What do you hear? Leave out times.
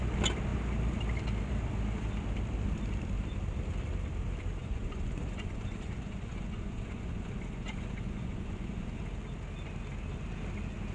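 Motorcycle and trike engines running, a steady low rumble throughout.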